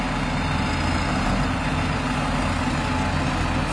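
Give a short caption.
Massey Ferguson 7618 tractor's six-cylinder diesel engine running steadily close by.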